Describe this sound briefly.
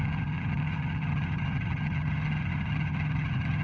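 Cessna 172's piston engine and propeller droning steadily inside the cockpit during the climb.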